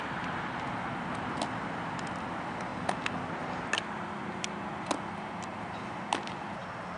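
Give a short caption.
Steady outdoor background noise with about a dozen sharp knocks scattered irregularly throughout, the pops of a softball being batted and smacking into a fielder's glove.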